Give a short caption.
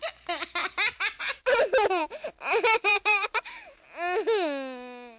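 Babies laughing in quick runs of giggles, one laughing clip after another.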